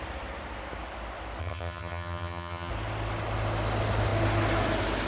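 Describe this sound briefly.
A motor vehicle approaching.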